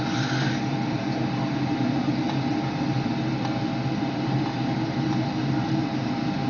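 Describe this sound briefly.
Airliner cabin noise during the approach: the steady rumble and rush of the jet engines and airflow.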